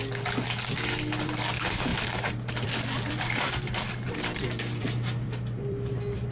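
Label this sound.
card pack wrapper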